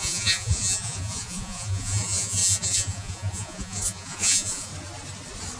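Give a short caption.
Stainless steel chain-mail safety glove being pulled onto a hand: the metal rings rustle and scrape together in irregular bursts, with a few sharper clinks.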